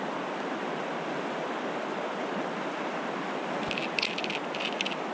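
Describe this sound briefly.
Steady rush of a flowing river.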